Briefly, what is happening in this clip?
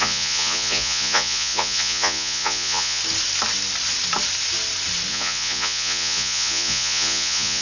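Sliced onions and maitake mushrooms sizzling in a coated frying pan while being stirred with a wooden spatula.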